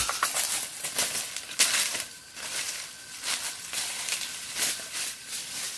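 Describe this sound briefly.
Irregular rustling and crackling of dry leaves and brush being handled or trodden, a quick run of short crunches.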